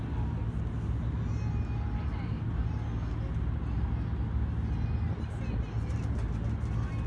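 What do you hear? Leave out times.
Steady low engine rumble, with people's voices faint in the background.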